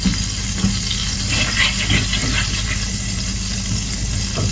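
Butter sizzling steadily in a stainless steel pan, stirred with a wooden spatula, with a few light scrapes about halfway through.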